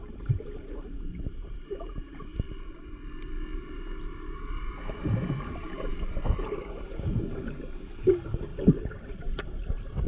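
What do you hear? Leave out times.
Sound picked up by a camera held underwater: muffled gurgling and bubbling.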